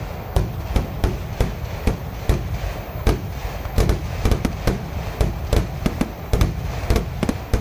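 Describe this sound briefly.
Fireworks display of a Kerala temple-festival vedikettu.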